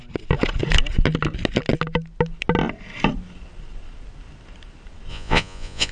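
Irregular knocks, clicks and clatter of parts and tools being handled in a car's engine bay, thick for the first three seconds or so, then sparser, with a few sharp knocks near the end.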